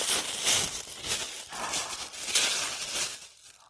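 Tissue paper rustling and crinkling as a gift is unwrapped by hand, in several louder spells that die down near the end.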